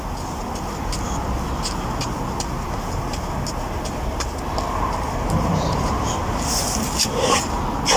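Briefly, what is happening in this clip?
Heavy breathing and scuffing of hands and feet on grass from a man doing burpees with press-ups.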